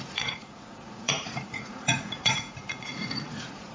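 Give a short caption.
Metal fork and knife clinking against a ceramic plate while cutting an omelette.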